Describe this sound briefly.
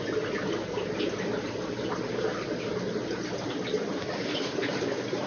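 Steady running and trickling of aquarium water from the tank filtration, over a faint low hum.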